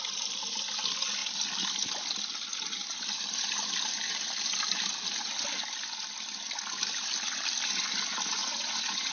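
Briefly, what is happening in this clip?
Water pouring steadily from an open half-pipe channel into a plastic barrel, splashing onto the water inside.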